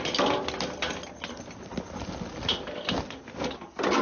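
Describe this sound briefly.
Charcoal briquettes pouring from a paper bag into a Weber kettle grill's steel bowl, a dense clatter of briquettes tumbling onto lump charcoal and the charcoal grate.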